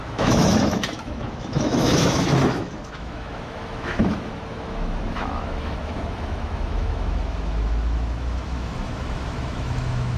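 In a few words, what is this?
scrap metal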